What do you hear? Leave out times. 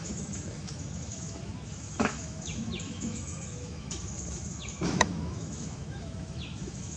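Outdoor ambience of birds chirping.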